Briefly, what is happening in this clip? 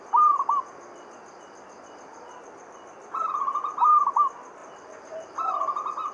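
Zebra dove (perkutut) cooing.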